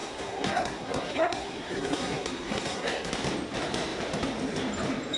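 Boxing-gym training: gloved punches hitting heavy bags, many sharp thuds at irregular intervals, with voices talking in the background.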